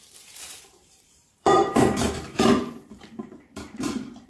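Stainless steel inner cooking pot of an electric pressure cooker clanking as it is set into the cooker's housing: three sharp metallic knocks with a short ring about two seconds in, then a few lighter knocks.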